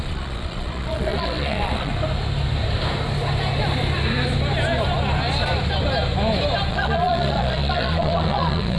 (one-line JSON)
{"title": "本福村, Hsiao Liouciou Island - Near the grill", "date": "2014-11-01 19:46:00", "description": "in front of the temple, Near the grill", "latitude": "22.35", "longitude": "120.38", "altitude": "33", "timezone": "Asia/Taipei"}